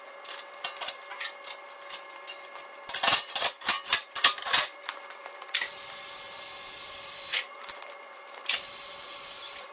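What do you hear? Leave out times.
A two-post vehicle lift being lowered.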